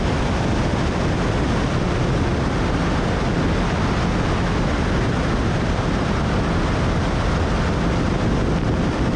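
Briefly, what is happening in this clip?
Wind rushing over the microphone of a moving motorcycle.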